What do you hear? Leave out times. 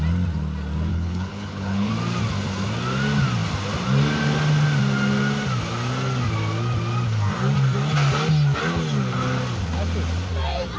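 Off-road competition vehicle's engine revving hard, its pitch climbing and falling again and again as the vehicle works through a mud pit.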